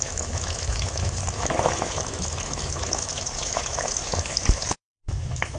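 Pieces of steamed chicken deep-frying in hot oil in a wok: a steady crackling sizzle with small pops. It cuts off abruptly about four and a half seconds in and comes back more quietly.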